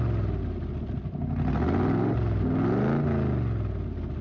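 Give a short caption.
1978 RAM AC Cobra's engine revving through its side-exit exhaust.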